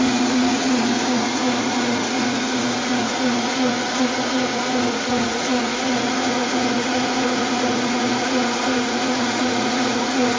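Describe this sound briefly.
Vitamix blender running loudly, blending wheatgrass and water into a fine pulp: a steady motor hum with a rushing churn of liquid.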